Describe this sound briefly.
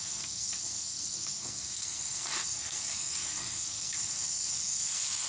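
Portable propane heater hissing steadily, with a thin high whine over the hiss and a few light clicks and knocks.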